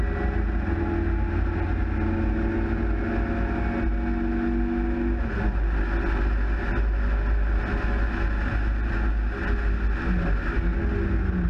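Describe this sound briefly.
Race car engine under hard acceleration, heard from inside the open cockpit.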